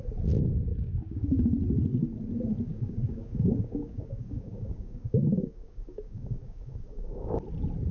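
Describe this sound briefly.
Muffled, surging underwater rumble and gurgling of moving water heard through a submerged camera's housing.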